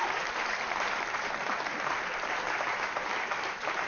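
Audience applauding, a steady spell of many people clapping.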